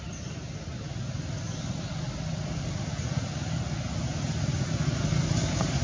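Low rumble of a motor vehicle's engine, growing steadily louder as it draws nearer.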